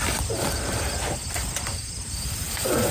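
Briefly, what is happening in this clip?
Crickets chirping steadily, with a few faint clicks and scrapes of a spade digging into grassy ground.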